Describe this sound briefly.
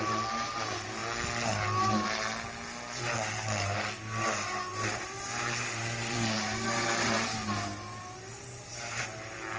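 Goblin 380 electric RC helicopter flying, its brushless motor and rotor giving a steady hum with a whine on top. The whine's pitch keeps gliding up and down and the loudness swells and dips as the rotor is loaded and unloaded.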